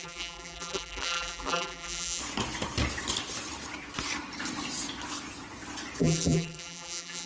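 Plastic Blu-ray case and booklet handled on a table. Two sharp plastic clicks a little over half a second in, like the case snapping shut, then light rustling and a tap as it is set down. Near the end come two dull thumps, the loudest sounds.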